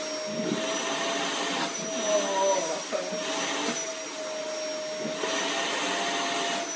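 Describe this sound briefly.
Vacuum cleaner running, its wand worked against a cat's coat.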